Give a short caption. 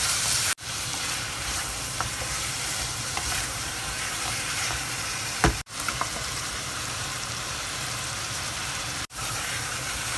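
Sliced red onion and chili frying in hot oil in a stainless steel pot.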